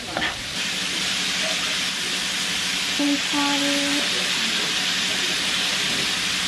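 Ground beef with onion and green pepper sizzling in a frying pan, a steady hiss; a metal spoon clicks against the pan a couple of times near the start.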